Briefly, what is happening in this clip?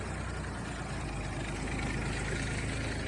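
Diesel engine of a Massey Ferguson tractor running steadily as the tractor drives through deep floodwater.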